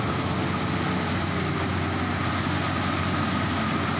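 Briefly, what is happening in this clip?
Heavy diesel engines of a wheel loader and MAN TGS 40.440 6x6 tractor units working hard under load as they haul a 95-tonne transformer up a steep grade. A steady deep drone with a higher whine over it grows slowly louder as the vehicles approach.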